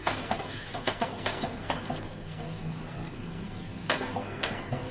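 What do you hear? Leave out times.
Fingers patting soft wheat-flour and drumstick-leaf adai dough out thin on a dosa tawa: irregular soft pats and dabs, with now and then a sharper tap against the pan, over a low steady hum.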